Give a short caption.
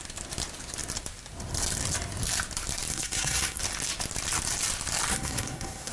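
Foil wrapper of a 2017 Panini XR Football card pack being torn open and crinkled by hand.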